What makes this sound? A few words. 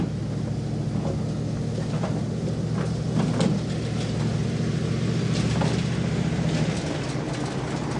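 car engine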